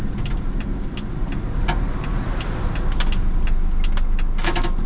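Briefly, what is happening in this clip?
Light truck driving.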